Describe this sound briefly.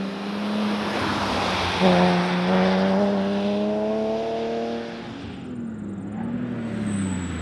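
BMW E36 M3's straight-six engine at full throttle, its pitch climbing steeply several times as it accelerates and dropping in between as it slows for corners.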